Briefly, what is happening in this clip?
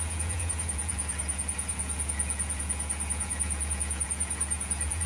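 Diesel engine of an Agrimac 926 wheel loader running steadily while its bucket is worked at the gravel pile. A high, rapidly pulsing whine sits above it.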